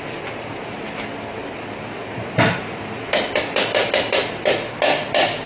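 Block of cheese grated on a flat metal hand grater. A single knock comes about two seconds in, then a quick run of about eleven scraping strokes, roughly four a second.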